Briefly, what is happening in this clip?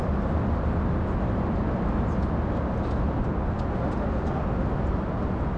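Wind buffeting the microphone of a GoPro on a moving bicycle: a steady low rumble, with a few sharp clicks.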